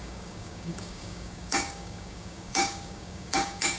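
Hammer tapping a pin punch to drive a pin into an aluminum silencer monocore: four sharp metallic strikes, each with a brief ring, the last two close together.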